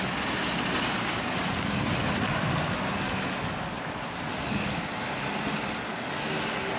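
Steady rushing noise of wind on the microphone, with a faint low hum of distant traffic under it.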